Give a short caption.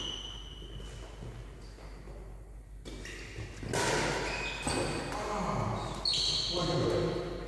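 Badminton rally: sharp hits of rackets striking a shuttlecock, with shoes squeaking on the wooden sports-hall floor, all echoing in the large hall. The hits come irregularly, with two quieter spells between rallies.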